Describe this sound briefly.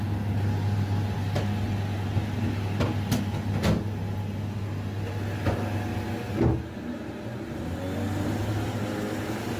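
Upright vacuum cleaner running steadily on carpet.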